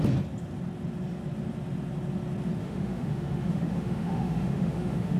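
Inside a stationary JR West 221 series train: one sharp, loud thud about half a second in, the doors shutting before departure, then a steady hum and low rumble from the car's onboard equipment.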